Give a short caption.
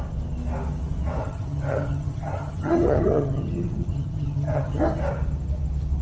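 Dogs barking in a kennel.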